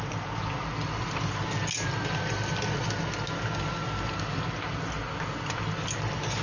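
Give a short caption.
Dried fish (buwad) frying in oil in a nonstick pan: a steady sizzle with scattered small pops and crackles, and now and then a click of metal tongs turning the pieces.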